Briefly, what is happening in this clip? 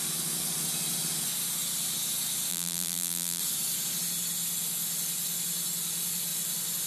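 Wood-Mizer band sawmill running on its Kohler engine, the band blade sawing through a white oak log.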